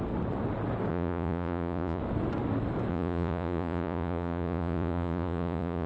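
Steady wind rumble and buffeting on an action camera's microphone from the airflow of a paraglider in flight.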